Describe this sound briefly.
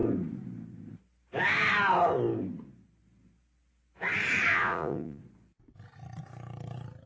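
Leopard calling over and over.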